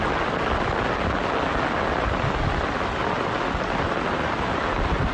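Torrential rain pouring down, a loud, steady hiss, with low rumbling buffets that grow near the end.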